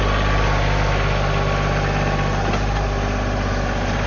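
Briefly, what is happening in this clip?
Kioti compact tractor's diesel engine running steadily while its front loader lifts and curls a stump bucket out of a freshly dug hole.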